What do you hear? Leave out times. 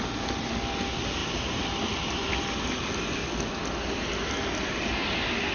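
Steady bus-terminal noise from idling city buses.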